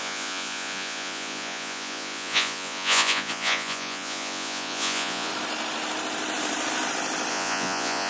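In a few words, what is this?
excavator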